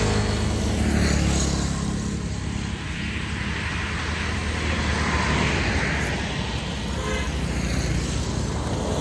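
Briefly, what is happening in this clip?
Road traffic passing.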